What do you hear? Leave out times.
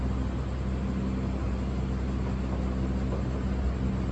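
Steady mechanical hum with an even rushing noise over it, unchanging throughout.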